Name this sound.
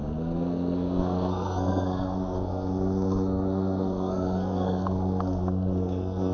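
lawn mower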